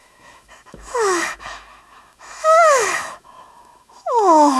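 Three big yawns voiced by a person for a baby monkey puppet, each a breathy cry that slides down in pitch, the third the longest and loudest.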